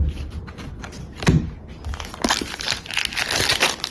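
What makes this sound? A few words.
foil wrapper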